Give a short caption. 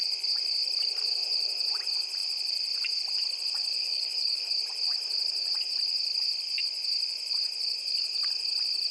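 Steady night chorus of insects such as crickets.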